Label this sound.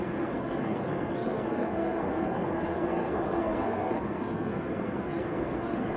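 insect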